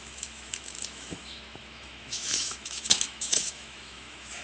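A hardcover picture book being opened and its pages turned: a few light paper clicks, then a louder run of paper rustling and flapping between about two and three and a half seconds in.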